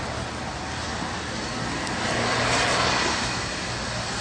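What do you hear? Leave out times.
Street traffic noise.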